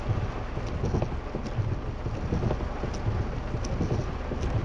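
Rain falling on a car's roof and windscreen, heard from inside the moving car, over a steady low rumble with irregular low thumps underneath.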